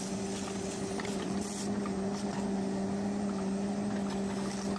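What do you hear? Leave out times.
Large crawler excavator's diesel engine running hard under load while its single-shank ripper tooth tears into rock, with occasional knocks.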